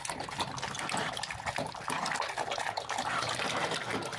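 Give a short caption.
A pig eating wet kitchen-scrap slop from a trough: continuous, irregular wet chomping and slurping.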